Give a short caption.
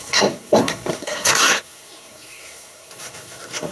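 Handsaw cutting softwood strut timber by hand.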